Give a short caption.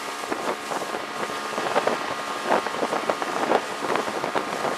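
Outboard motor running steadily at speed.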